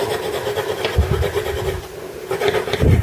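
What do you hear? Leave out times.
Coloured pencil shading back and forth on paper: a continuous scratchy rubbing.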